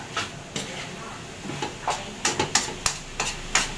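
Metal spatula scraping and clinking against an aluminium wok as pork and string beans are stir-fried, over a light sizzle. The strokes are irregular, coming faster and louder in the second half.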